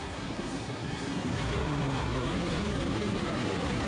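Ocean surf breaking and washing up the beach, with wind on the microphone; the wash grows louder about one and a half seconds in.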